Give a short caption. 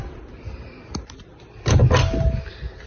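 Closet door being opened and shut.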